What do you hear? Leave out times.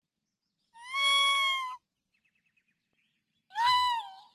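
Raccoon calling.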